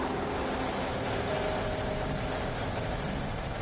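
Steady low rumble of heavy diesel trucks idling, with a few faint held tones over it.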